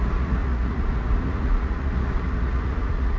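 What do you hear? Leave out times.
Air-cooled VW Bus flat-four engine, fed by dual Weber 48 IDA carburettors, running steadily while the bus drives, heard from inside the cabin with road noise.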